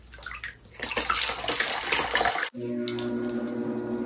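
Water splashing and dripping from a wet sponge. It stops suddenly about two-thirds of the way in, and an electric pottery wheel's motor hums steadily.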